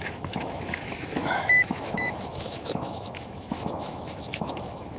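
Two short high beeps from a metal detector, close together, over light rustling and small clicks.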